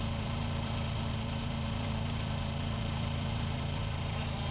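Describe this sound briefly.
Bobcat 443 skid-steer loader's diesel engine running hard, heard from inside the cab as the loader drives.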